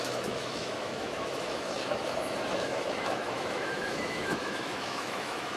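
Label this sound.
construction machinery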